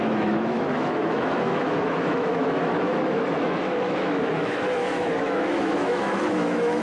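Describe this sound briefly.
Speedway race cars racing on a dirt oval, several engines at once, their pitch rising and falling as they rev through the turns and pass. The sound changes abruptly a few times as one clip gives way to another.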